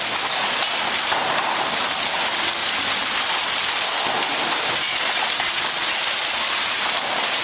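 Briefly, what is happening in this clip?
Hail and heavy rain pelting a concrete yard: a dense, steady hiss packed with fine clicks of stones striking the ground.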